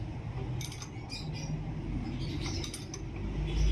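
Ring wrench clinking and clicking against the nozzle retaining nut of a diesel injector as it is tightened in a bench vise: a few short metallic clicks, over a steady low hum.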